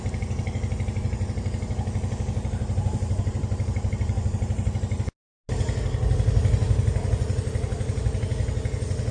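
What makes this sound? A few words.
engine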